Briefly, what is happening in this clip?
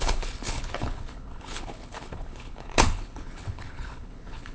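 Plastic wrap being torn and crinkled off a sealed trading-card box, and its packs handled, with a few sharp taps as packs are set down on the table.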